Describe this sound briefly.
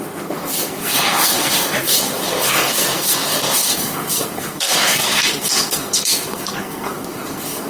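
Scuffling and rustling as a beagle is played with and dragged across a floor.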